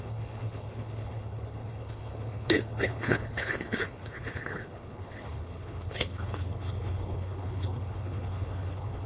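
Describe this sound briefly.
A steady high-pitched insect chorus.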